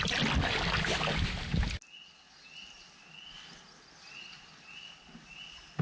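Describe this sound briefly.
Canoe paddling: paddle strokes swishing and splashing in the water.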